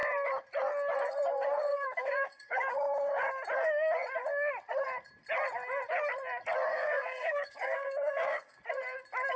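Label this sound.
hounds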